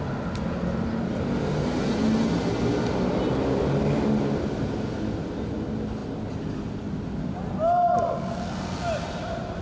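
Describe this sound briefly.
Shouts and calls from players on a football pitch over a steady background din.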